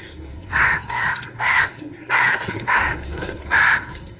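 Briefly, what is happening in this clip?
A flock of house crows cawing: many short calls, singly and in quick runs of two or three, at irregular intervals.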